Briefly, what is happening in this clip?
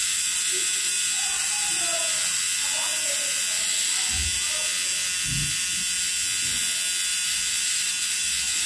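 Corded permanent-makeup (eyebrow tattoo) pen running with a steady high electric buzz while its needle works along an eyebrow.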